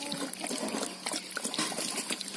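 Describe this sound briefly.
Small black pigs eating wet feed from a wooden trough: continuous slurping, chomping and smacking at the slop.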